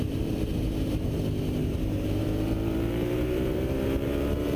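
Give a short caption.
Suzuki SV650's V-twin motorcycle engine heard from on board, running continuously with its revs rising and falling again and again as the throttle is worked.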